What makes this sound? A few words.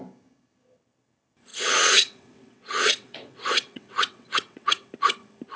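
sound effect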